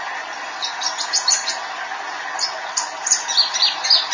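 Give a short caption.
Juvenile male sunbird singing a long run of quick, thin, high-pitched chirps and twittering trills, over a steady background hum.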